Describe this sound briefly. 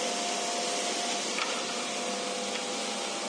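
Woodworking machinery and dust-extraction blowers running together on a factory floor making wooden handles: a steady rushing noise with a constant hum of a few tones underneath.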